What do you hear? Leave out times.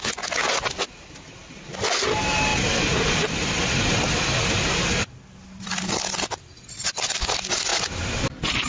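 Car tyre rolling over and crushing plastic toys: cracking and crunching plastic in several separate spells, with short quiet gaps between them.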